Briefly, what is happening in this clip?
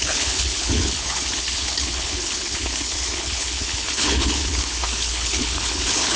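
Chicken and sausages sizzling over glowing charcoal on a grill while a mustard, oil and ketchup sauce is brushed onto the chicken, with scattered clicks and knocks.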